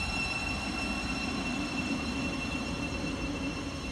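Siemens Class 717 electric multiple unit at the platform: a steady high-pitched electrical whine over a low rumble that eases slightly near the end.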